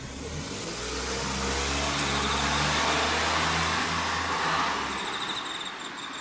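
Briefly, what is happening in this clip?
A car passes on the road.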